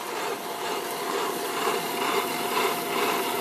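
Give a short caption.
CocoaTown ECGC-12SL melanger running: its granite rollers grind through liquid chocolate in the turning steel drum, a steady whine under a regularly pulsing grinding and scraping.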